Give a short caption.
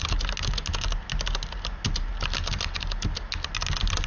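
Fast, continuous typing on a computer keyboard with low-profile chiclet keys: a dense, irregular run of key clicks.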